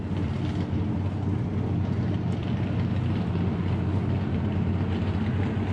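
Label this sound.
car engine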